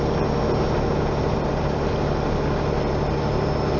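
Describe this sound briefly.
Peterbilt 379's Caterpillar C15 diesel engine running steadily at highway cruise, a constant drone mixed with tyre and road noise, heard from inside the cab.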